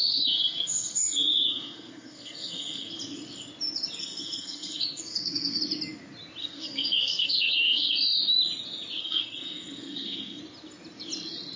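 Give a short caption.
Dawn chorus: several songbirds singing in short, high, warbling and trilling phrases that overlap one another, over a steady low background rumble.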